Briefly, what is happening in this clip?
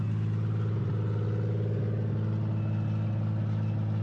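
Vehicle engine running with a steady drone.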